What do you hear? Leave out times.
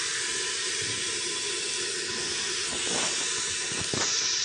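A steady, even hiss.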